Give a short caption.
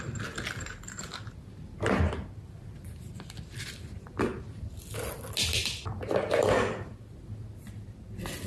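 Plastic novelty containers being picked up and set down on a table one after another: irregular clacks and rattles with a few short scrapes.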